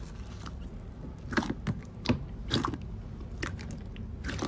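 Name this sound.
slime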